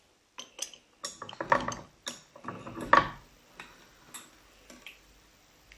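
Adjustable wrench clicking and knocking against the steel jaws of a bench vise as it is handled and fitted over a jaw: a run of quick metal clicks, loudest around two and three seconds in, then a few faint ticks.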